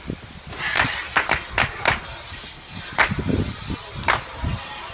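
Hand car wash with a garden hose and long-handled scrub brushes: irregular sharp taps and clacks over a light hiss of water.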